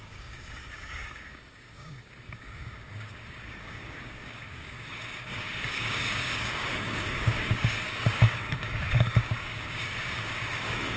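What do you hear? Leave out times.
Skis sliding and scraping over packed snow, with wind rushing and buffeting the GoPro's microphone on a downhill run.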